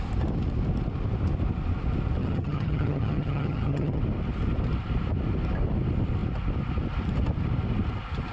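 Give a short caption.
Steady wind buffeting the microphone of a camera on a road bike ridden at racing speed.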